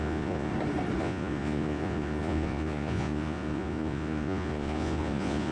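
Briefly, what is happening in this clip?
A passenger train carriage running with a steady rumble, heard from inside the coach, with its wheels clicking over the rail joints at irregular intervals.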